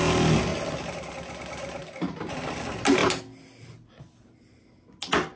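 Jack A6F needle-feed industrial lockstitch sewing machine running a short burst of stitching for about two and a half seconds, then stopping. A sharp clack comes about a second later as the automatic thread trimmer cuts and the presser foot lifts, and another sharp clack comes near the end.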